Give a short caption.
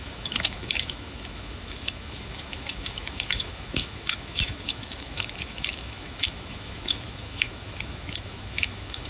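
Homemade wire pick and tension tool working the levers of an antique British four-lever padlock.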